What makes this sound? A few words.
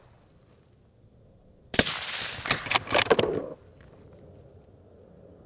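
rifle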